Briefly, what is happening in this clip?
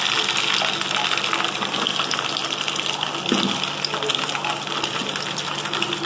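Cut okra pieces sizzling in hot oil in a kadai, with fine crackling.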